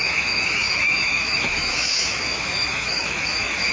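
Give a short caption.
Crickets trilling steadily at night.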